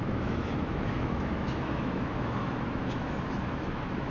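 Steady low background rumble with no speech, and a couple of faint ticks from the marker on the whiteboard.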